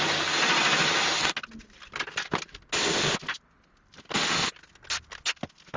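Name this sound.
cordless drill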